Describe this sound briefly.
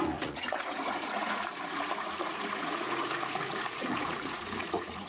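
A steady low hum with a few light knocks.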